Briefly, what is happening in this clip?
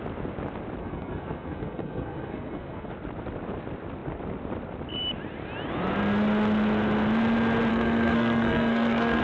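RC model airplane in flight, heard from on board: a steady rush of air for most of the stretch.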